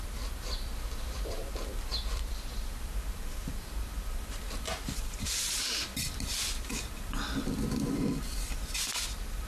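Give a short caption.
Small, careful cuts of a hand carving chisel in a wooden printing block, heard as faint scrapes and ticks.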